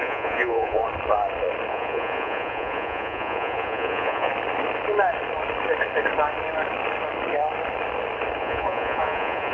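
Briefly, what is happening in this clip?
Icom IC-R30 receiver tuned to an HF aeronautical channel in upper sideband (8918 kHz): steady static hiss with weak, broken radio voice traffic.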